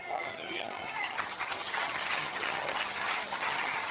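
A congregation applauding, the clapping taking over about a second in and carrying on evenly. A few faint voices respond at the start.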